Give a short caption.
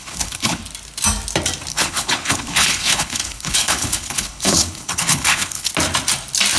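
Hand tool scraping and chipping crumbling plaster out of a crack, down to the wood lath.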